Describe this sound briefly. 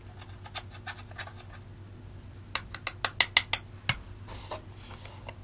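A small pointed tool clicking and scraping pressed eyeshadow out of the pans of a plastic palette.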